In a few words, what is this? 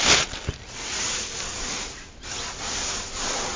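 pouring grain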